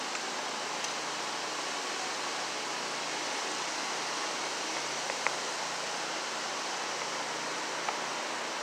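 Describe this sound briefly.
Steady, even rushing noise of the Great Falls of the Passaic River and its rapids.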